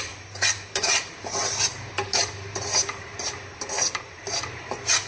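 Spatula scraping and stirring dry wheat flour in a kadai, a rasping stroke about twice a second, as the flour is roasted on a low flame.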